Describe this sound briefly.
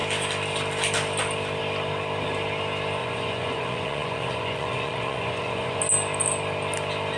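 Steady hum of an electric stand fan running, with a few light clicks and taps scattered through.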